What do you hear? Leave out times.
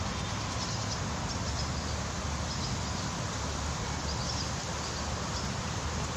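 Steady outdoor background noise.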